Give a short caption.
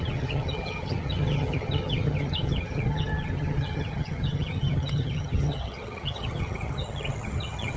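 Wind buffeting the microphone in uneven gusts, with many small birds chirping over it in quick, repeated notes.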